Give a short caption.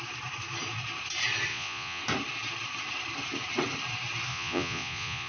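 A metal spatula tapping and scraping on an iron tava as a chapati is pressed and turned, a handful of sharp taps over a steady hiss.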